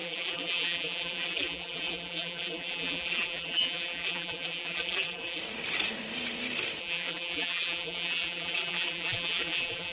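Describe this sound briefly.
Irregular light rustling, scratching and pattering of donkeys shifting and nosing about in wood-shavings bedding, over a faint steady electrical hum.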